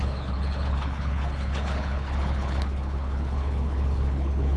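Chevrolet Silverado 2500 HD's gas V8 idling steadily: an even, unchanging low hum.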